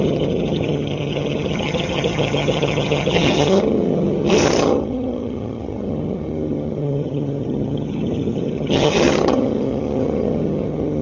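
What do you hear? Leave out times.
2008 Dodge Charger R/T's 5.7 L Hemi V8 running through a modified mid-muffler-delete exhaust.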